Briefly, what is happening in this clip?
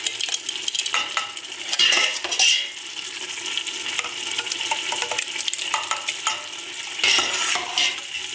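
A small stainless saucepan scraping and clanking against the inside of a large stainless steel pot as thick tomato sauce is scooped out and poured into a glass jar.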